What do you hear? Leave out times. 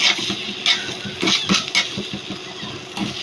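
A small spatula scraping and tapping a miniature metal wok while tomatoes and onions sizzle in it over a tiny gas burner.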